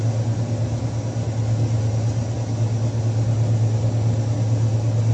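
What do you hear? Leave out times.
A steady low machine hum with a faint rushing noise over it, unchanging throughout.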